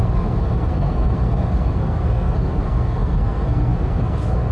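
Steady low background rumble with no speech, with a faint click about four and a half seconds in.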